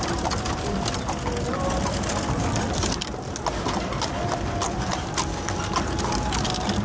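Horses' hooves clip-clopping on a paved street: the horse pulling the buggy, and a second horse and cart passing close by.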